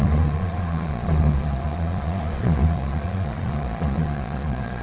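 Shinkansen Kodama bullet train running, heard from inside the passenger car: a steady low rumble with a thin steady whine above it.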